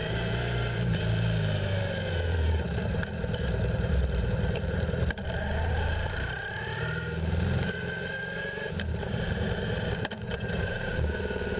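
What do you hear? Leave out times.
BMW R 1150 GS's air/oil-cooled flat-twin boxer engine running as the bike rides along at low speed, rising and falling in pitch.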